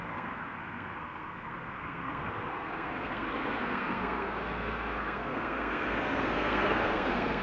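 Steady outdoor background hiss with no distinct events. A low rumble joins about four seconds in, and the hiss grows a little louder near the end.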